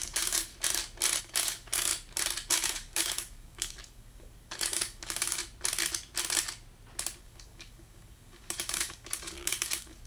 Sound effects > Objects / House appliances
Airsoft MP5 Mag charging the spring feeder - Djimic3 Split mono
Reminder to never point anything gun like (toy or not) at people. If you know it's empty, if you know it's safe, please still practice good gun handling and respect. Subject : A electric airsoft MP5. Date YMD : 2026 January 23 Location : France Indoors. Hardware : DJI MIC 3 left = Trigger/motor. Dji mic 3 Right = Barrel mic. Weather : Processing : Trimmed and normalised in Audacity. Notes : Tips : There were 4 mics (NT5 Overhead, NT5 Motor/trigger, DJi MIC 3 trigger/motor, Dji Mic 3 barrel exit). No stereo pair really, but two recordings are grouped as a mono pair for safe-keeping and timing/sync. I suggest you mess with splitting /mixing them to mono recordings. If you know it's empty, if you know it's safe, please still practice good gun handling and respect.
MP5, Air-soft, DJI, Airsoft, spring, Charging, MIC3, feeding, Mono, winding, Mag